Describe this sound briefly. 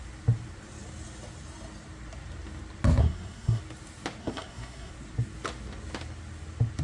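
Household objects being set down and shifted on a stone countertop.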